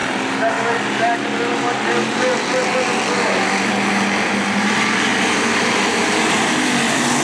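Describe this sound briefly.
Engines of several hobby stock race cars running at speed on a dirt oval. The pitches overlap and rise and fall as the cars accelerate and back off through the turns.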